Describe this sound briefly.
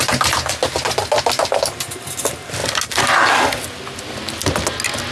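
Rapid light clicking and clattering of carried fishing gear and footsteps while walking indoors.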